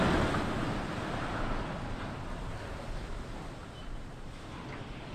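Rushing, surging water from a ship launched sideways into a canal, the hull's splash sending a wave across the water. Loudest at first, then slowly dying down.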